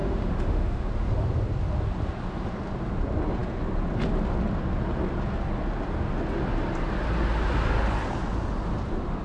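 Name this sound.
wind noise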